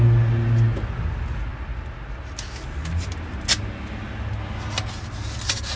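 A paper envelope being handled and slit open with a utility knife, giving a few light clicks and rustles. Under it runs a low steady hum that is loudest in the first second.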